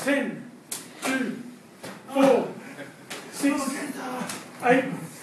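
Bare-fist karate body punches landing on a gi-clad torso in a steady series, about one a second, each sharp smack followed by a short shouted call, like the count that runs just before.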